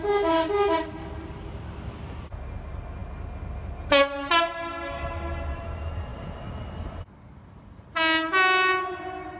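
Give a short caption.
Train horns from a series of passenger trains, about eight soundings in all: short and longer blasts, many stepping between a high and a low note.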